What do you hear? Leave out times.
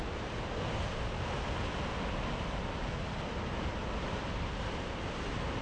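Wind buffeting the microphone: a steady, loud low rush of air noise, with a faint, slightly wavering tone underneath.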